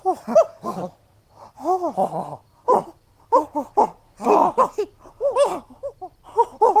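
Several voices making monkey noises: short hoots and chatters whose pitch rises and falls, coming thick and fast and often overlapping.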